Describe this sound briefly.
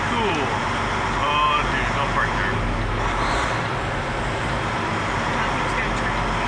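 Semi-truck's diesel engine running at low speed, heard from inside the cab as the truck creeps forward.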